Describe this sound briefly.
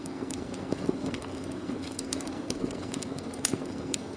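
Wood fire burning in a fireplace: irregular crackles and small pops of burning logs over a steady low hum.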